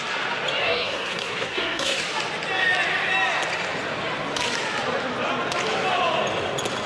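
Leather hand-pelota ball struck bare-handed and hitting the frontón's walls and floor during a rally: a series of sharp smacks a second or more apart, over crowd voices and shouts.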